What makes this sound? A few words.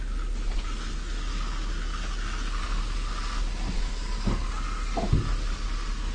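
handling noise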